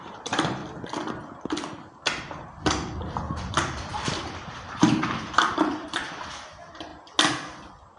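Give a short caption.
Plaster of Paris and Home Charm wall filler being stirred by hand in a plastic bucket: irregular taps and knocks against the bucket's sides, with scraping in between.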